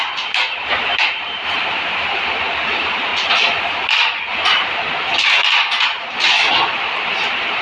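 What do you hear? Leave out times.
Carrom game play.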